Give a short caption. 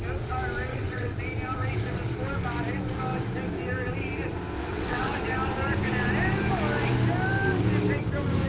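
A pack of IMCA Sport Mod dirt-track race cars running together around the oval, their V8 engines blending into one steady drone.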